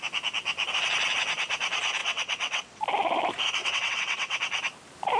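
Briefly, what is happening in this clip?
A domestic cat mimicking bird calls: long stretches of rapid, rattling chatter, broken by about three short, loud calls that fall in pitch.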